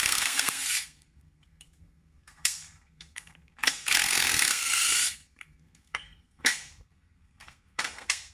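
Cordless power driver spinning out the bolts that hold a toothed drive gear onto a wheel hub. It runs in a burst of about a second and a half at the start, a short one, then another long burst around the middle. After that come a few sharp metallic clicks and knocks as loose parts are handled on a metal plate.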